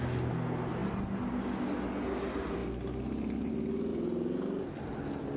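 Street traffic with a classic VW Beetle driving past, its engine climbing steadily in pitch as it accelerates for a couple of seconds before cutting off about five seconds in.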